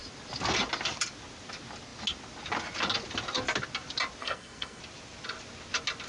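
Plastic wiring-harness connectors and loose wires clicking and rustling as they are handled and plugged into the back of an aftermarket double-DIN car stereo head unit. The light clicks come irregularly, the sharpest about one and a half seconds in and again about three and a half seconds in.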